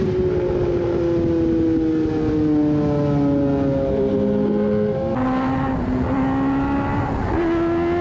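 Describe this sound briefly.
Kawasaki sport motorcycle's inline-four engine at highway speed, heard from the rider's seat with wind noise on the microphone.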